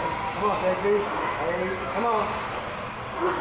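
A weightlifter's sharp, hissing breaths, about one every two seconds, in time with heavy bench press reps, under the indistinct voices of spotters; a voice rises near the end.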